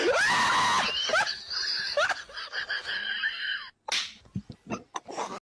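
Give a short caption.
Scattered clicks and short sounds.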